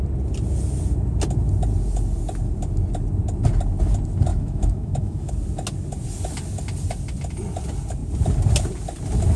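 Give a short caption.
Steady low rumble of a car on the move, heard from inside the cabin, with a few short knocks scattered through it.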